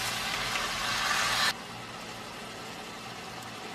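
Chicken stock pouring into a hot skillet of browned ground beef and tomato sauce, sizzling loudly; the sizzle cuts off suddenly under two seconds in, and a quieter steady hiss follows.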